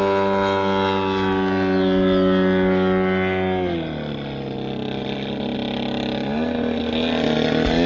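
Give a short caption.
DA150 150cc twin-cylinder two-stroke gas engine of a giant-scale RC biplane in flight, running at high throttle.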